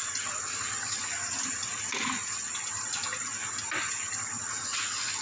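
A metal spoon clinking lightly against a cooking pot while sauce is scooped out: two sharp clinks, about one and a half and three and a half seconds in, and a couple of fainter taps. Under them is a faint steady hiss.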